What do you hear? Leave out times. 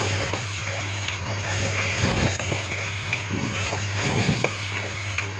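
Automatic switch assembly machine running.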